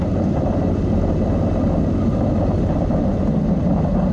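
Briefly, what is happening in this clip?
Motorcycle engine running steadily at an even cruising speed, heard close up from the bike itself as it rides along a dirt track, with no revving or gear changes.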